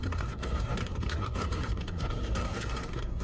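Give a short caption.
Paper takeout bag rustling and crinkling in quick irregular bursts as a hand digs through it and lifts it, over a steady low hum of the parked car running.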